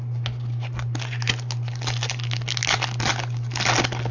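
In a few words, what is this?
card pack wrapper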